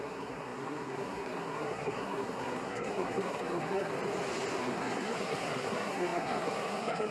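ÖBB Class 1042 electric locomotive running past: a steady hum with wheel and rail noise, growing louder as it comes close, then cutting off suddenly near the end.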